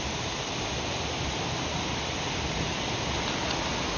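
Steady hiss with a faint low rumble from a ČD class 810 diesel railcar creeping away from the platform at walking pace on departure.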